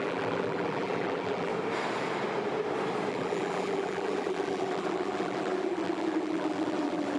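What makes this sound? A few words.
subway train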